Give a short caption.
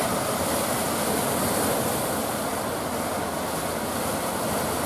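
Steady rumble of a wooden fishing boat's engine running under way, mixed with the wash of surf on the estuary bar.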